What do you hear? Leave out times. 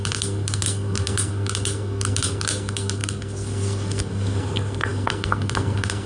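Close-miked crinkling with dense small clicks and taps, an ASMR trigger, over a steady low hum.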